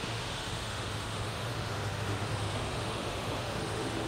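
Steady rushing machine noise with a low hum.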